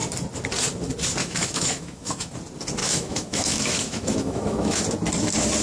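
Small long-haired dog sniffing at the floor in short, quick snuffles, with light irregular clicks of its claws on wooden parquet.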